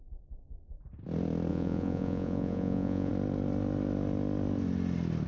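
Muffled low thumping in a steady pulse for about a second and a half, then an ATV engine cuts in clearly, running at steady revs, easing off slightly near the end.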